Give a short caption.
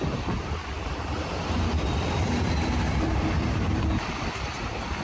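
A train rolling over a railroad overpass, a steady rumble throughout.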